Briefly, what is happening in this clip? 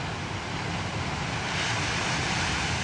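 Ocean waves washing over and breaking against a rock shelf, with a steady wash of surf.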